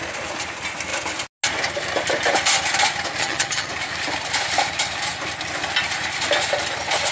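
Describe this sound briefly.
Engine of potato-harvesting machinery running steadily, with continuous rattling and clicking on top.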